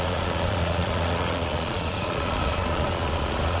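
Volvo truck with a D13 diesel engine driving along the road, its engine and tyre noise running at a steady level.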